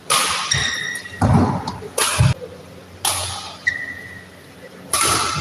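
Badminton rackets striking the shuttlecock in a rally, about five sharp hits a second or so apart, each ringing on in the echo of a large hall. Short high squeaks of shoes on the court floor and a few low footfalls come between the hits.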